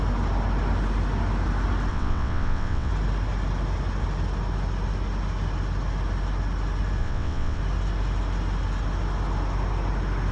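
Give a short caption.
A car passes by the camera along the road.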